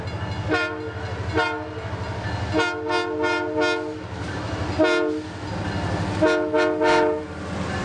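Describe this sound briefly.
Diesel locomotive's multi-tone air horn sounding for the level crossing as the train arrives: a few long blasts.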